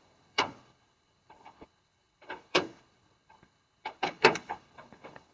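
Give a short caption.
Irregular clicks and knocks from a ratchet with a 10 mm socket unbolting the factory rear-deck subwoofer.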